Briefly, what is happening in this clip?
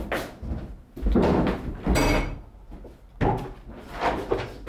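Kitchen worktop clatter: a run of knocks and short rustles as things are picked up, moved and set down on the counter.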